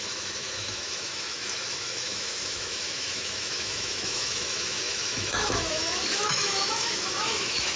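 Chicken frying in yogurt in a pot on the stove, sizzling steadily while it is stirred with a spatula. A little past halfway there are two sharp knocks about a second apart.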